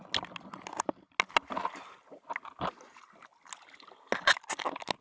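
Water splashing and sloshing at the side of a small boat, with irregular sharp knocks and clatters against the hull.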